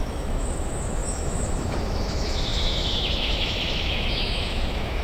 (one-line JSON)
{"title": "ex Soviet military base, Vogelsang - inside abandoned cinema", "date": "2017-06-16 12:25:00", "description": "ex Soviet military base, Garnison Vogelsang, forest sounds heard inside former cinema / theater\n(SD702, MKH8020)", "latitude": "53.05", "longitude": "13.37", "altitude": "56", "timezone": "Europe/Berlin"}